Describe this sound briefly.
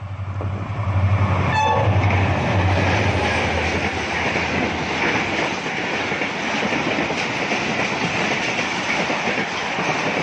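Diesel locomotive of the Rehman Baba Express, an HGMU-30, sounding its horn as it comes in at speed: one held blast broken by brief gaps.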